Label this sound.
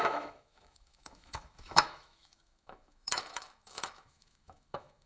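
screws in jar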